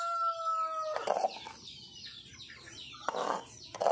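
Rooster crowing, its long held final note ending about a second in, followed by short chicken clucks.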